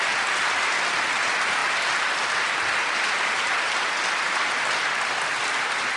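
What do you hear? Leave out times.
The band's final chord dies away in the hall.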